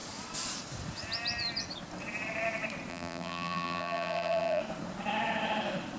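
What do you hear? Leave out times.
Goats bleating.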